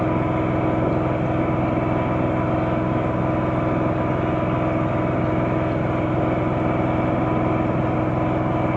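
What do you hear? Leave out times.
Steady mechanical hum made up of several constant tones over a low hiss, with no change in pitch or level.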